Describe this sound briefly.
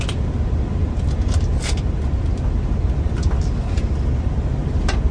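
A knife cutting through a lobster tail's shell on a wooden chopping board.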